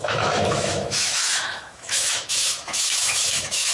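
Paintbrush brushing chalk paint onto a wooden buffet: a series of short, soft, hissy strokes, about two a second, applying a second coat.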